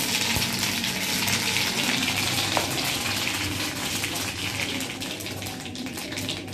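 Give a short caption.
Spices dropped into hot oil in a kadhai for a tempering.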